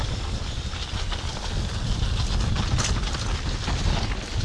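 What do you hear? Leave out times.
Wind buffeting the microphone of a mountain-bike rider's action camera on a fast dirt-trail descent, a heavy low rumble, with irregular knocks and rattles from the bike jolting over the bumpy ground.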